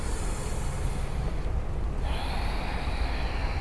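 Ujjayi yoga breathing, an audible hiss of breath through a narrowed throat: one breath at the start, a short pause, then another breath beginning a little after two seconds in, over a steady low rumble.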